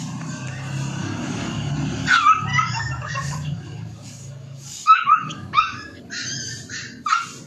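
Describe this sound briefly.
Baby chicks peeping.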